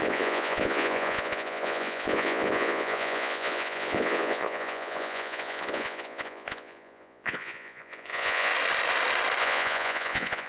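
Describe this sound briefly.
Fireworks display: a dense run of crackling effects and sharp bangs.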